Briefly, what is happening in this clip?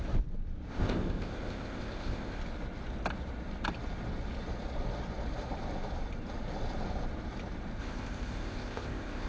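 A vehicle driving slowly on a rough, snow-covered dirt road: a steady low rumble of engine and tyres.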